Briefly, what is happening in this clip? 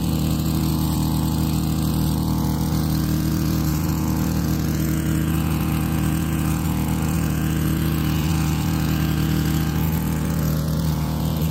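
Stihl KM 131 R KombiMotor's small 4-MIX engine running at a steady, unchanging speed while driving a power scythe attachment.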